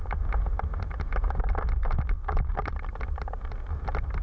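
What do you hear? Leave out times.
Mountain bike descending a dirt and gravel trail, heard from a camera mounted on the bike. There is a loud low wind rumble on the microphone, tyres rolling over dirt and stones, and constant rattles and knocks from the bike over bumps.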